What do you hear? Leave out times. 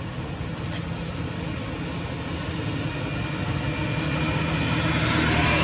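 Engine noise of passing motor vehicles.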